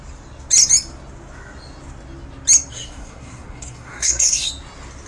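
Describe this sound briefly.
Lovebirds giving short, shrill squawking calls, about eight of them at irregular intervals, some in quick pairs.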